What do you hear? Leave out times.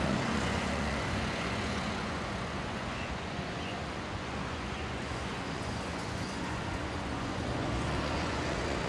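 Road traffic ambience.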